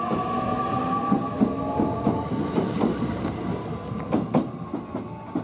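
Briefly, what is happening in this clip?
JR West 227 series electric train standing with a low steady hum.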